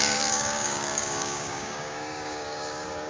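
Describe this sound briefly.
Saito 82 four-stroke glow engine and propeller of a Seagull Super Decathlon model plane at high revs making a close pass.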